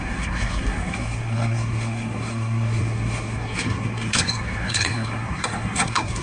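Hand tool worked on a copper pipe: a handful of sharp metallic clicks in the last couple of seconds, over a steady low hum.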